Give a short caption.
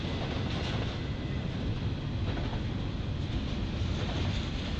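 CSX intermodal freight train's well cars rolling steadily past, steel wheels clicking over the rail joints.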